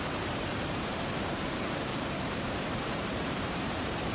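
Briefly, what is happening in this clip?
Victoria Falls, the Zambezi River plunging over the cliff edge in full flood: a loud, steady, unbroken rush of falling water.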